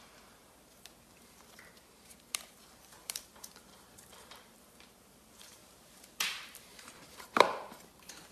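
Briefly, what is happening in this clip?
Handling of a cardboard iPhone retail box: scattered light taps and clicks.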